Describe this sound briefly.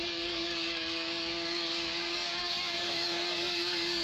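Sport motorcycle engine held at high revs during a stationary burnout, over the hiss and screech of the spinning rear tyre.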